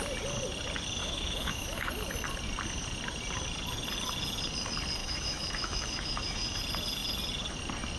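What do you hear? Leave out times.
Night insects chirping in a steady, regularly repeating rhythm, with scattered small clicks and crunches from wild boar rooting and feeding close by.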